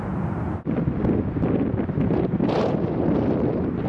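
Wind buffeting the microphone: a loud, gusty low rumble that briefly drops out about a second in and then resumes.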